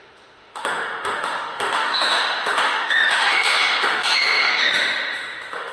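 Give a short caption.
Table tennis rallies.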